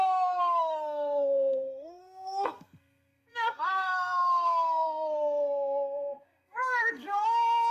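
A man's loud, drawn-out wails of dismay: three long cries, each sliding down in pitch, with short breaks between them.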